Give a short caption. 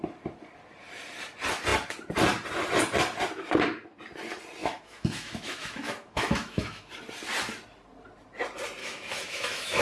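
Knife cutting through a sheet of scrap packaging foam.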